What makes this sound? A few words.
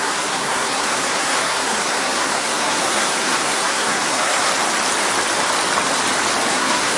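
stream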